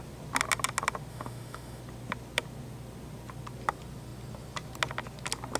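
Light clicks and taps of handling, in a quick cluster about half a second in, a few single ones in the middle and another cluster near the end, over a faint steady low hum.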